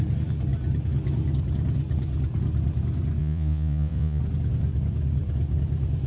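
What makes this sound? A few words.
motorcycle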